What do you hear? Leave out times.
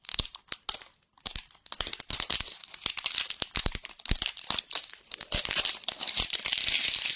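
Hands tearing and crinkling the plastic wrapper off a ball-shaped lollipop, with clicks and knocks as the hollow plastic shell is handled and opened.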